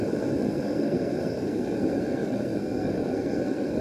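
Handheld gas torch's jet flame hissing steadily as it burns strips of vegetable-tanned leather in a ceramic crucible.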